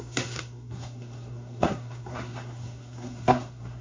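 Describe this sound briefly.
Cardboard packaging being handled and opened by hand: rustling and sliding of the box and its sleeve, with sharp knocks and taps as it is set down and pulled apart.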